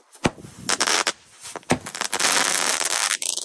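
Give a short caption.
A small 7-shot toot-and-twirl firework cake firing its shots one after another.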